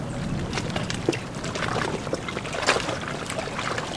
Wavelets at the edge of the lake, we can hear dogs away, Zoom H6